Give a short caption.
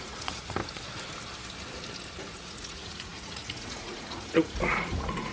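White fish fillets sizzling in hot oil in a frying pan, a steady hiss with a few sharp clicks and knocks from the cooking.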